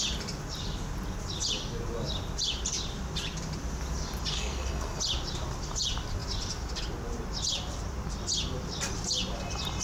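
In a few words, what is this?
bird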